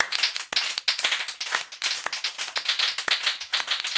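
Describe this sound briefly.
Several people clapping their hands, a dense, irregular patter of claps like applause from a small crowd, going on steadily.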